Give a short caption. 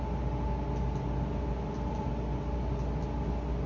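Small electric motor of a homemade pot-spinning turntable running at a steady low speed: a constant hum with a higher steady tone above it and a few faint ticks now and then.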